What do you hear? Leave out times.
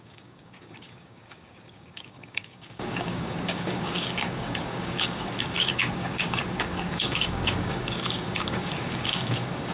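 A person chewing and biting food from a skewer close to the microphone, with frequent sharp crunching clicks.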